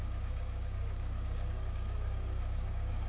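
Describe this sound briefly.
A JCB backhoe loader's diesel engine running steadily at low revs, a constant deep hum with no revving.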